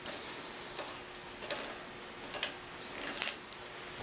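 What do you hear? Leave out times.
Thread tap being turned by hand with a tap wrench in a hole in a cast-iron bead roller frame: irregular sharp metallic clicks and ticks.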